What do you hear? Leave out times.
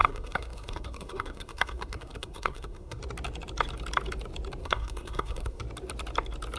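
Continuous typing on a Tokyo60 custom mechanical keyboard with Gazzew U4 Boba silent tactile switches, lubed with 205g0 and filmed, under Milkshake-clone keycaps.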